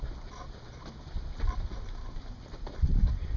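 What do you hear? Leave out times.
Footsteps of a person walking, over a low rumble on the microphone.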